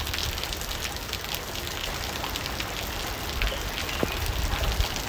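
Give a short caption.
Heavy rain pattering and splashing on a wet surface: a steady dense hiss of countless drop impacts, with occasional low rumbles underneath.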